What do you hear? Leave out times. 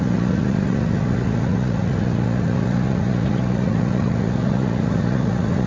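A new John Deere S130 lawn tractor's Briggs & Stratton V-twin engine running steadily under the driver while the tractor moves across the lawn, an even engine note with no revving.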